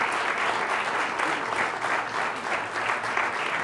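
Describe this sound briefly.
Audience applauding. The clapping breaks out all at once and carries on steadily.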